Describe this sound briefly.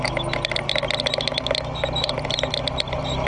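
Honda ATV engine running steadily as the quad rides over a grassy trail, heard on board with a constant engine drone.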